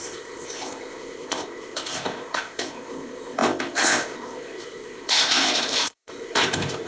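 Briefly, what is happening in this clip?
Steel ladle stirring chana gravy in a pressure cooker.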